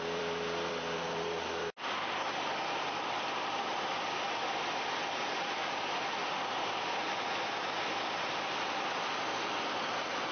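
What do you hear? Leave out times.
Cessna 172's piston engine and propeller droning steadily, heard from inside the cabin in flight with rushing airflow.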